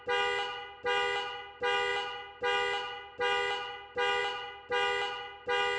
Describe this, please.
Sound effects > Vehicles
VEHAlrm-CU Car Alarm, Horn Honks, Looped Nicholas Judy TDC
A car alarm horn honking. Looped.